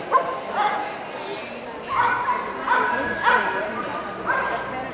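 A dog barking, four short yipping barks spaced under a second apart in the second half, with one sharp yelp about half a second in.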